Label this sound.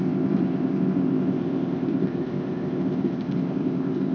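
airliner cabin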